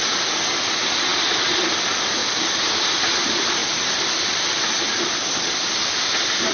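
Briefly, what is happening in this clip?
Whole scotch bonnet peppers sizzling in hot oil in a metal pot, a loud, steady hiss.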